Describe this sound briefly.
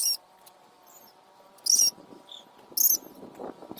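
A small animal chirping.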